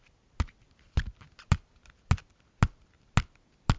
Sound effects > Objects / House appliances
Subject : Hitting a banana with another banana. Date YMD : 2025 04 20 Location : Gergueil France. Hardware : Zoom H2n mid mic. Weather : Processing : Trimmed and Normalized in Audacity.